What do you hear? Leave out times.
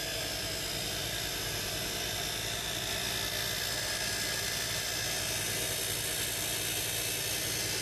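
Jawa/ČZ motorcycle dynamo turning on a motor-driven test stand.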